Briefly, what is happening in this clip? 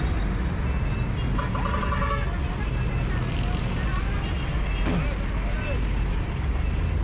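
Busy city street traffic: road vehicles running with a steady low rumble.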